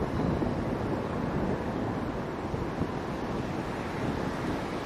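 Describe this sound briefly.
Steady rush of wind buffeting an outside-mounted camera's microphone, mixed with tyre and road noise from a car driving along city streets.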